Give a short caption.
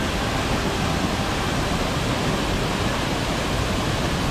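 Khlong Lan Waterfall's large falls rushing: a steady, dense noise of falling water.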